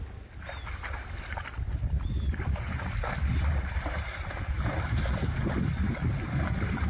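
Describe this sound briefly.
A horse wading through a shallow pond, its legs sloshing and splashing through the water.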